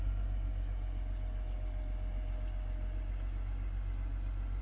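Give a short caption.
Heavy earthmoving machine's diesel engine running steadily, a deep even drone with little change in pitch or level.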